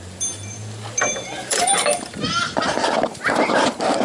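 Excited high-pitched voices and exclamations with no clear words, starting about halfway through, after two sharp knocks about a second in.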